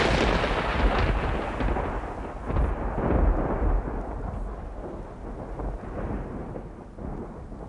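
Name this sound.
rumble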